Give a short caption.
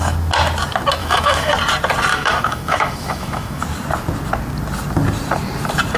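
Scattered light clicks and taps of a cover being handled and fitted onto a drone's frame.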